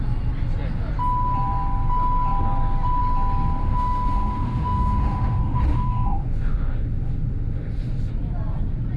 Yangpu District, Shanghai - Line 10 (Shanghai Metro)
from Youdian Xincun station to Wujiaochangstation, Binaural recording, Zoom H6+ Soundman OKM II
23 November 2013, 19:10